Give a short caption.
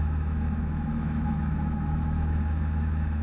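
Cessna 182's piston engine and propeller running in flight, a steady drone heard inside the cabin.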